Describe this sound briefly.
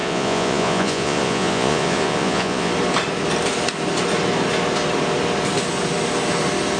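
Factory machinery running: a dense mechanical clatter with irregular clanks over a steady hum.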